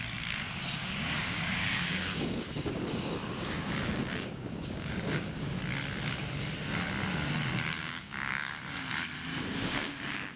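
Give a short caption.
Several motocross dirt bikes racing, their engines revving up and down as they ride the track, with the pitch rising and falling continuously.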